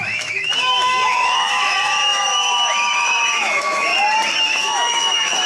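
The rock band's final chord cuts off at the very start, and the audience cheers and shouts, with many overlapping high calls.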